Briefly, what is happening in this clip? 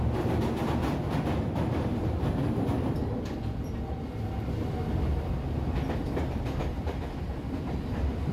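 Cabin noise of a moving KRL Commuterline electric commuter train: a steady rumble of wheels on rail.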